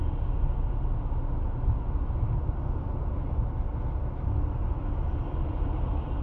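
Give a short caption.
Steady road noise of a car driving on a highway: a constant rumble of tyres and engine. There is a single brief click late on.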